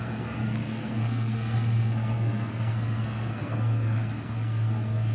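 Distant low rumble of passing vehicles, an intermodal freight train's wagons on the line and cars on the road overpass, heard as a steady low hum.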